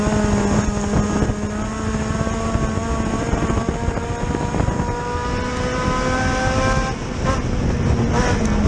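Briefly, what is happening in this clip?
Hornet-class dirt race car's engine running under way, heard from inside the cockpit, its pitch slowly rising and easing.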